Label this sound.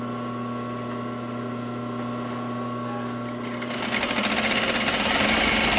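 sewing machine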